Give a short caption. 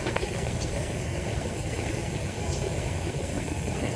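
Steady river-flow ambience, an even rushing noise, with a few faint short clicks scattered through it.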